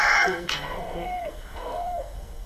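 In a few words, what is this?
rooster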